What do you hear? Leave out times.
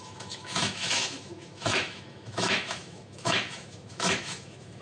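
Kitchen knife cutting through a head of cabbage onto a wooden cutting board.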